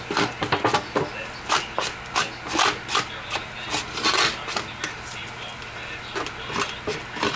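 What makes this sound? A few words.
mixing stick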